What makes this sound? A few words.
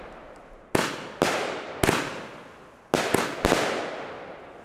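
firework cake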